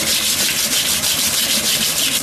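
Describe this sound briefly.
A stiff bristle brush scrubbing the rusty metal bread-cutter frame under running tap water, in fast, even strokes.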